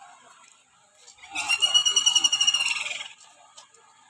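A high, trilled whistle lasting about two seconds, starting about one and a half seconds in and dipping slightly in pitch as it ends.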